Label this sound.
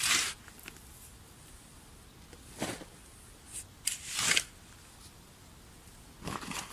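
shovel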